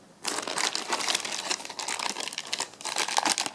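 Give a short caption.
Thin plastic protective bag around a modem router crinkling as the router is handled and lifted out of its packing tray.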